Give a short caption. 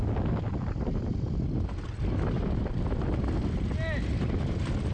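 Harley-Davidson Low Rider S V-twin running steadily at cruising speed, with wind rushing over the microphone.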